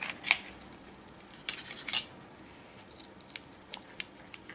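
Small kitchen knife cutting through a thick chickpea-flour omelette, its blade scraping against the steel plate beneath in a few short strokes, the strongest about two seconds in, followed by lighter ticks.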